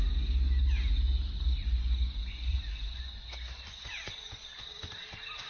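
Wild nature ambience: a steady thin high-pitched whine over a low rumble that fades away by about halfway, then scattered faint clicks and rustles.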